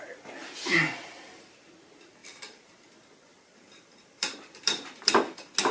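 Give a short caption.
Sharp metallic clicks and clinks from handling a Hornady OAL gauge in the chamber of a bolt-action rifle.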